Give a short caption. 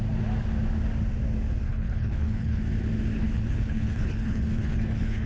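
Single-engine propeller plane's engine and propeller droning steadily, heard inside the cabin, with air rushing in through the open jump door.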